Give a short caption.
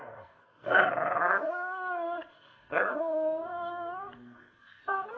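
Bulldog howling with its head raised.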